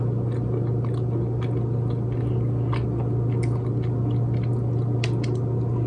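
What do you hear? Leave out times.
A person chewing a mouthful of soft, sticky chickpea cookie dough.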